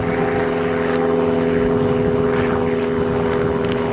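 Small RC model airplane's motor running steadily at low throttle, propeller turning, as the plane sits on the runway after landing.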